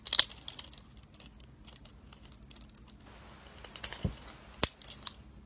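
Plastic Transformers action figure being handled and transformed: scattered clicks and snaps of its plastic joints and parts, with small handling rustles between them. The sharpest click comes about four and a half seconds in.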